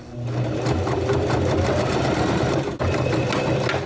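Elna domestic sewing machine stitching through denim jeans, building up over the first second and running steadily, with a brief break about three seconds in before it runs on. Two sharp clicks come near the end as it stops.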